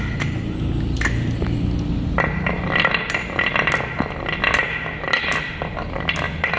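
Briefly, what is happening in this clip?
Glass marbles rolling down a wooden zigzag marble-run track, a low rolling rumble on the wood with many sharp clicks as they strike one another and the channel walls.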